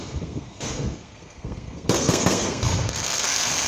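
Aerial fireworks going off: a sharp bang at the start and another just under a second in. From about two seconds in, a dense crackling runs on until just before the end, as a shell's crackling stars scatter into glittering sparks.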